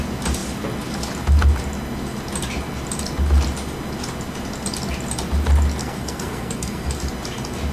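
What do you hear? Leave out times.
Computer keyboard and mouse clicks, light and scattered, from hands working the mesh with shortcuts and clicks. A few dull low thumps.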